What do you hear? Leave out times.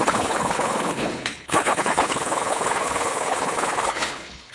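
Impact wrench with a 13 mm deep socket hammering nuts down onto the rocker step bracket studs.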